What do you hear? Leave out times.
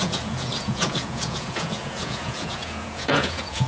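Steel knife blade rubbed back and forth on a whetstone in repeated sharpening strokes, a fast rhythmic scraping.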